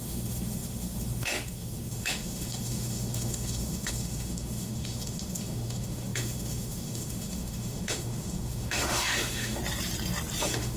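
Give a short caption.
Butter sizzling as it melts in a hot metal wok, stirred with a metal spoon that clinks and scrapes against the pan now and then.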